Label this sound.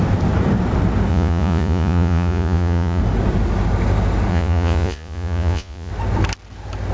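car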